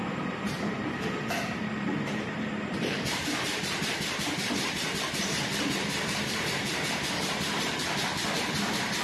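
Automatic piston filling and screw capping line for liquid detergent running, a steady mechanical noise with a few sharp clicks. About two and a half seconds in it changes to a fast, even clatter.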